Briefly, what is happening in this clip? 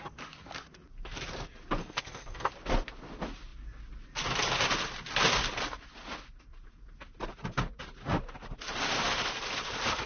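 Food cans and packages being handled while a pantry is emptied: repeated knocks and clinks of cans set down on a granite countertop and lifted off wire shelves, with a few longer stretches of packaging rustling.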